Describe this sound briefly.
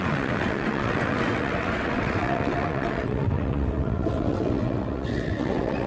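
Tennis rally on an indoor hard court.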